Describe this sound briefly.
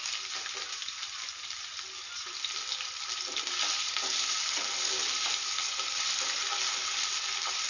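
Diced potatoes frying in hot oil in a non-stick kadai: a steady sizzle, with a wooden spatula scraping and tapping against the pan as they are stirred.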